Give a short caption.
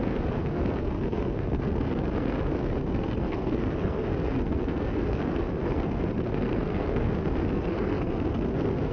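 Loud, steady rushing of airflow buffeting the microphone during paraglider flight.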